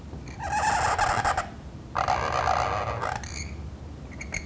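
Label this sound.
pen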